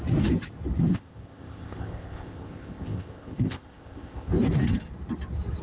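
A vehicle engine idling with a low steady rumble, heard from inside a cab. Several short muffled sounds break in over it, the loudest just after the start and again about four and a half seconds in.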